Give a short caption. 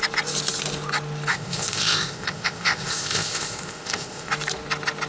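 Pencil scratching on paper as lines and arcs are sketched freehand.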